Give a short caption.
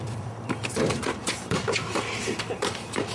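Two people scuffling on a driveway: a quick run of sharp scuffs and knocks.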